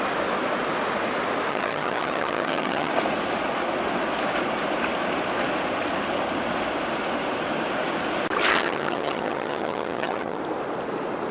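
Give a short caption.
Shallow river rushing steadily over stones, with three short splashes of water as people wade and work a fish trap in it.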